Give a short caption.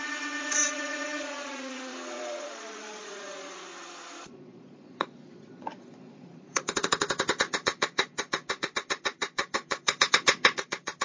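Bench grinder motor starting up to a steady hum, with repeated harsh grinding as the steel head of a sledgehammer is pressed against the stone wheel.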